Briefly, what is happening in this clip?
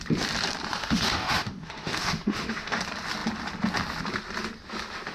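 Butcher paper rustling and crinkling as gloved hands fold and press it around a brisket, with a few short soft thumps as it is pressed down on the table.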